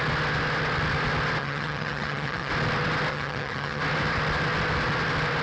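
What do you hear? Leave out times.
Nine Eagles Galaxy Visitor 6 quadcopter's electric motors and propellers whining steadily, heard loud through its own onboard camera microphone.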